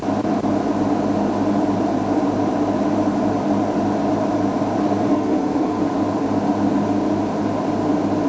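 Game-drive vehicle's engine idling, a steady even hum with no change in pitch. A short click right at the start.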